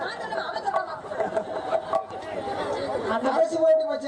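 Actors' speech through stage microphones and loudspeakers, carrying on throughout.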